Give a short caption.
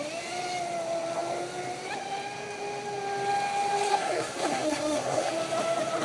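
Traxxas Spartan RC speedboat running on the water, its electric motor giving a steady high whine.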